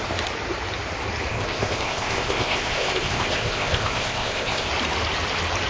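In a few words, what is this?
creek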